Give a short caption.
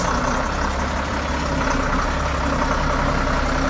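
Diesel engine of a crane truck idling steadily.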